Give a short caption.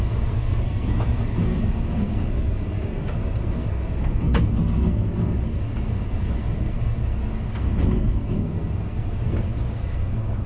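John Deere tractor driving on the road, heard from inside the cab: a steady low engine and drivetrain rumble.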